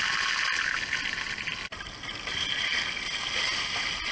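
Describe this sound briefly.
Pompano pieces sizzling as they fry in oil in a pan.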